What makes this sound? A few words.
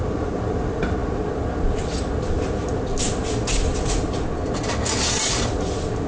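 dishes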